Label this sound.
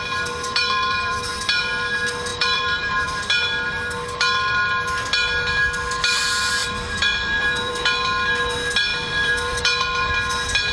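steam locomotive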